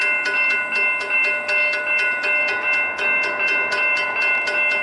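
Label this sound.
crossing bell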